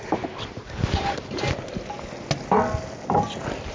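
Sparse light clinks and knocks of a metal pan lid and utensils at a pan of mushrooms cooking on a wood stove. The sharpest click comes about two and a half seconds in, followed by a brief squeaky scrape.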